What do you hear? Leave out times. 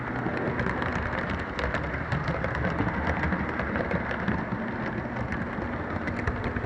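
HO-scale Santa Fe model train running along its track, heard from a camera riding on it: a steady rumble of motor and wheels, with a stretch of rapid clicking over the rails and later two single sharp clicks.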